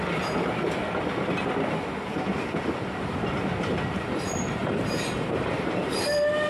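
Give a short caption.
Steam-hauled passenger train pulling away behind Battle of Britain class locomotive 34081, its coaches rolling past with a steady rumble and wheels clicking over the rail joints.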